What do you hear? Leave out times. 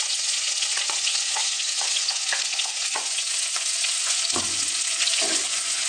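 Freshly added sliced onions sizzling steadily in hot oil, with short crackles throughout.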